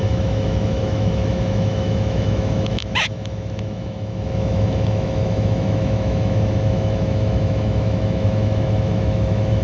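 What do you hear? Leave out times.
Steady cabin drone of an Embraer E175 airliner in flight, heard from a seat beside the wing: its wing-mounted GE CF34-8E turbofan engines and the airflow, with a low hum and a steady higher tone.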